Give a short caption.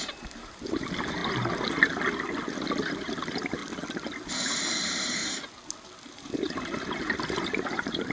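Scuba regulator breathing underwater.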